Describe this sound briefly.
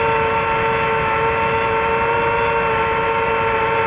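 Steady mechanical hum of a small motor, made of several close tones.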